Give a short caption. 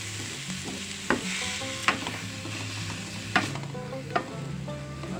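Minced beef and diced vegetables sizzling in a hot wok while being stir-fried until the meat changes colour.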